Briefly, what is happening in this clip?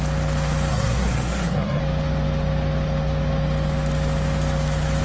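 Electric arc welding on steel.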